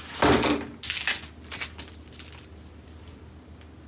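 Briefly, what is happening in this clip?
A saucepan and a frozen ramen block handled on a gas hob: scattered knocks and scrapes.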